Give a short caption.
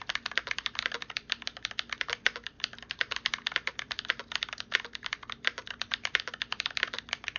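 Fast, continuous typing on a GMMK Pro mechanical keyboard with lubed and filmed Glorious Panda tactile switches in an aluminium plate, a dense run of key clacks.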